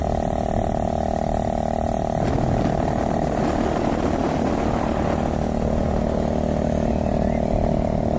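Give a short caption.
Motorcycle engine running steadily at cruising speed, heard from the bike itself.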